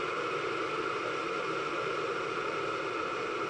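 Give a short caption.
Russell Hobbs 23911 stainless steel electric kettle heating one cup of water toward the boil.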